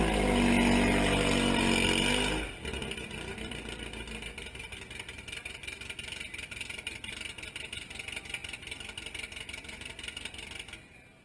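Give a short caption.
Air-cooled flat-four engine of a 1955 VW Beetle.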